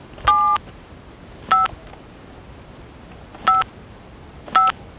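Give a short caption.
Touch-tone keypad of a corded push-button telephone being dialled.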